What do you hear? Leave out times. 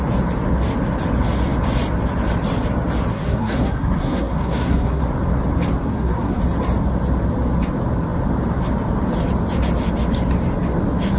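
Graphite pencil scratching across paper in many short, faint strokes as a sketch is drawn.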